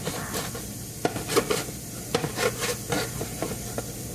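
Kitchen knife slicing andouille sausage on a plastic cutting board: irregular strokes of the blade against the board, two to three a second, over a steady sizzle from diced peppers frying in a pan.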